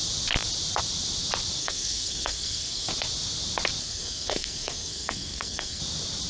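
A rat's claws clicking and tapping on a hard tabletop: about fifteen sharp, irregular clicks over a faint steady hiss.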